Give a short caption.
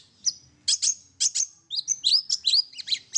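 Long-tailed shrike (cendet) giving rapid, harsh chattering calls.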